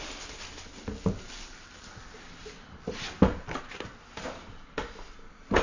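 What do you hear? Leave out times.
Unboxing a sealed Panini Immaculate Baseball hobby box by hand: shrink-wrap plastic cut and pulled off, the cardboard lid lifted and the small card box inside taken out. Irregular rustling with scattered clicks and small knocks.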